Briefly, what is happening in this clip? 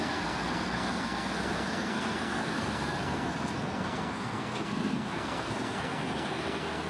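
Articulated lorries' diesel engines running as they pull round a roundabout one after another, their engine notes shifting up and down over steady tyre and traffic noise.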